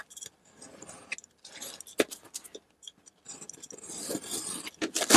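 Utility knife slitting the packing tape along a cardboard box's seam, with scraping and rubbing of the cardboard. It grows busier and louder toward the end as the cardboard flaps are pulled open.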